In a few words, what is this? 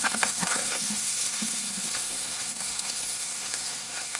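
deep frying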